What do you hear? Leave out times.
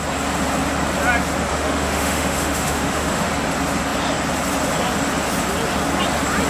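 Standing diesel passenger train running steadily at the platform: a continuous low mechanical drone and hum.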